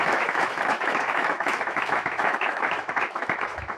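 Audience applauding: dense clapping that thins out and dies away near the end, with a few last separate claps.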